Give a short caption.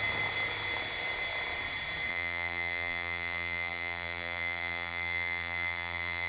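Assault 700 electric RC helicopter, running on a single 6-cell battery, hovering at low head speed. It gives a steady rotor hum with a constant high whine from the motor and drivetrain.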